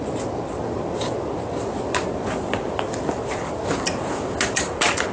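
Scattered light snaps and crunches of twigs and snow underfoot as a man steps about and handles branches at a snow-covered pole shelter, with three sharper cracks close together about four and a half seconds in, the last the loudest.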